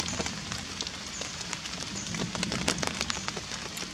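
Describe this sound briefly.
Raindrops falling on leaves and the forest floor: many scattered small ticks over a faint, steady hiss.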